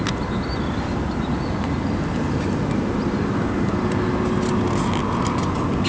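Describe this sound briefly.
Steady low outdoor rumble, with a few faint high clicks scattered through it.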